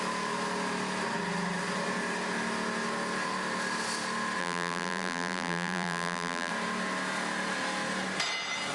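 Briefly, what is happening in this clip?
Alligator HD620SAF heavy-duty horizontal bandsaw running a test cut through a structural steel beam: a steady machine hum with several steady tones over the hiss of the 41 mm blade cutting.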